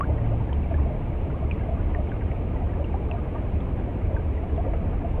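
Shallow stream running over stones: a steady rush of water with small bubbling plinks over a deep low rumble, fading out at the very end.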